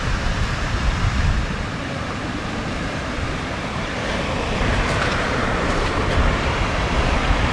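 Water sloshing and splashing as a fishing magnet on a rope is hauled up the face of a concrete wall to the surface, growing near the end, over a steady low rumble.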